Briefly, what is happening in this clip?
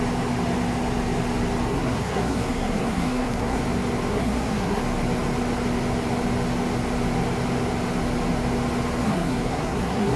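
Automated TIG welding station with cold-wire feed running: a steady electrical hum under a hiss.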